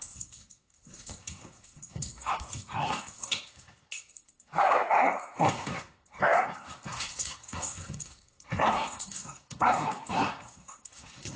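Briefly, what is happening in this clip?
Dog barking in bouts while play-fighting with a cat, with several loud barks in quick succession and a few quiet spells in between.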